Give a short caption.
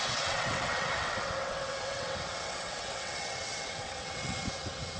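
Boeing 717's rear-mounted Rolls-Royce BR715 turbofan engines running at low taxi power as the jet rolls slowly past.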